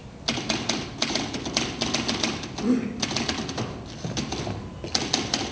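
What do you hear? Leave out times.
Typewriter being typed on: quick runs of key strikes in four bursts, with short pauses between them.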